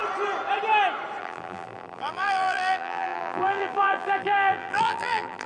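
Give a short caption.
Loud shouting voices from the sidelines of a taekwondo bout, in several bursts, in a large echoing hall.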